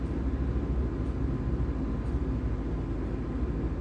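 A steady low rumble with no distinct strokes or clicks.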